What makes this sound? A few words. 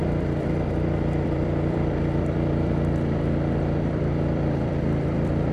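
motorcycle engine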